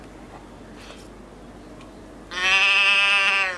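A souvenir moo box, a cylindrical noise-maker can, turned upside down and giving one mooing call of about a second and a half that sounds like a cow or a sheep, sagging in pitch as it ends.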